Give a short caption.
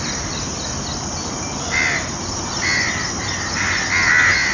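Birds calling.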